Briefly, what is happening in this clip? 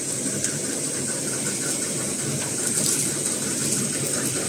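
Whirlpool AWE7516 top-loading washing machine running in service test mode.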